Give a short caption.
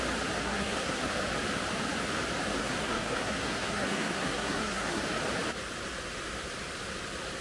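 Steady rushing of a forest stream.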